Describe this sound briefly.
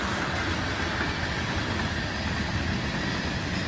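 CSX freight train rolling past at speed.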